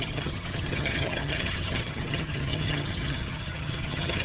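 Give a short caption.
Bicycle rolling down a rutted dirt track: a continuous low rumble of wind buffeting the microphone, with tyres crunching over dirt and frequent clicks and rattles from the bike jolting over bumps.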